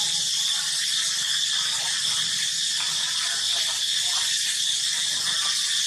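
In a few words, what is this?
hiss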